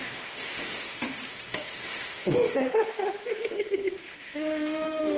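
Cooked beef pieces sizzling as they fry with browned onions and garlic in a metal cooking pot, stirred and scraped with a wooden spoon. From about halfway a louder pitched vocal sound comes in over the sizzle.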